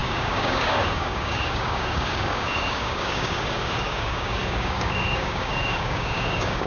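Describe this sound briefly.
Truck's reversing alarm beeping, a steady high tone in short evenly spaced beeps, over a steady low rumble of the truck.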